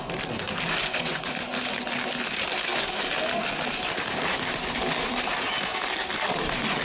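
Plastic snack bag of Hot Cheetos crinkling and crackling as it is squeezed and crushed by hand, the chips inside crunching, a dense run of fine crackles throughout.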